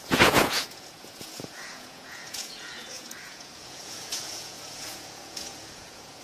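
Leaves and branches of a lemon tree rustling as ripe lemons are pulled off, with one brief loud rustle about half a second in, then faint scattered snaps and ticks.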